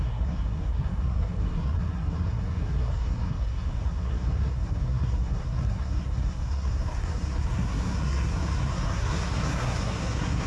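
Steady low rumble of outdoor background noise, with a few faint wavering tones about two-thirds of the way in.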